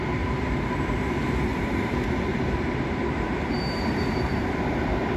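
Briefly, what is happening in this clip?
EN57FPS electric multiple unit pulling out and accelerating past.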